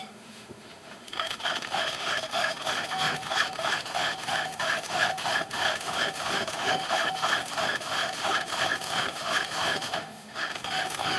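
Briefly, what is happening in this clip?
A wooden pestle grinding and stirring in a ridged ceramic suribachi in rapid, even scraping strokes, working miso into sansho-leaf (kinome) paste.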